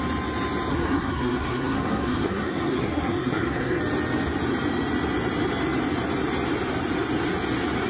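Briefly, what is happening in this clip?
Homemade small jet engine running on a test stand.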